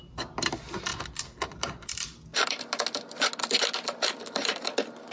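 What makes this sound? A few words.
can lid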